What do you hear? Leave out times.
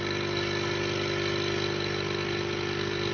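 Vertical mini-mill running at a fairly high spindle speed.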